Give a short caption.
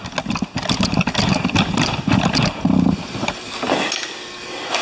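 Carpenter's vise being worked, its wooden jaw moving in and out on steel guide rods and a threaded screw.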